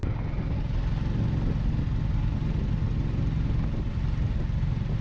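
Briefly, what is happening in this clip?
Boat engine running steadily under way, with water rushing along the hull of the wooden boat.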